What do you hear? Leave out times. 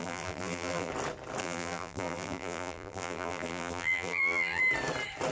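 Lump charcoal being crushed in a chicken feed bag.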